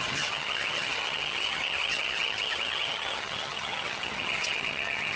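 A small songbird trilling: a fast string of short, high notes, about ten a second, at one steady pitch, fading in the middle and coming back stronger near the end.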